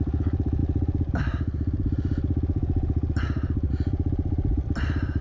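Kawasaki KLX pit bike's single-cylinder four-stroke engine idling steadily close by, with a short hissy burst about every two seconds.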